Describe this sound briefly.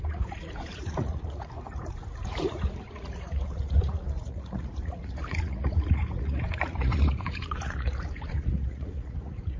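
Lake water lapping and trickling against a moving canoe, with irregular small splashes and a low rumble of wind on the microphone.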